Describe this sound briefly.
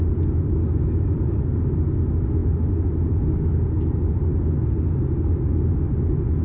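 Steady cabin noise of an Airbus A220 in flight, heard from a seat beside the wing: a constant low rumble of airflow and its Pratt & Whitney PW1500G geared turbofan engines.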